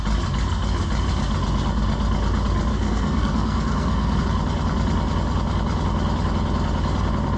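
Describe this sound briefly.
1983 GMC K2500's carbureted engine idling steadily.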